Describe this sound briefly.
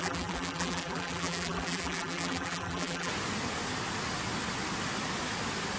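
Whitewater mountain river rushing over rocks: a steady, dense rush of water.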